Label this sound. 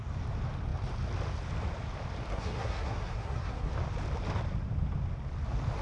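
ocean waves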